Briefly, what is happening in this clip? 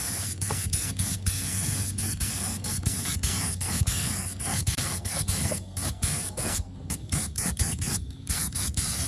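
Paint being sprayed.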